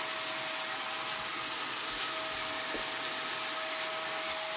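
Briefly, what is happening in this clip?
iwoly V600 corded stick vacuum cleaner running steadily: a constant motor tone over the rush of air, with no change in speed.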